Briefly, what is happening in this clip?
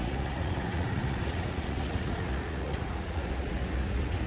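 Steady low rumbling background noise, with no distinct sound standing out above it.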